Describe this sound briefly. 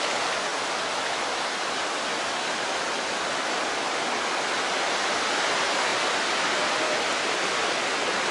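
Small waves breaking and washing up a sandy beach: a steady rushing surf.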